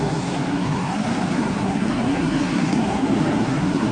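Several banger racing cars' engines running together as a pack races round the oval, a steady, dense engine noise with no breaks.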